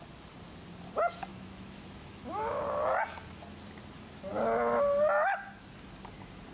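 French bulldog puppy, twelve weeks old, vocalizing: a short rising yelp, then two drawn-out, bending bark-howls about a second long each, and the start of another near the end.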